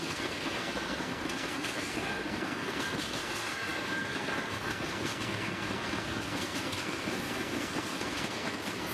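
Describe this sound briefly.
Freight cars of a long manifest train rolling past close by: a steady loud rumble and clatter with the clickety-clack of wheels over the rail.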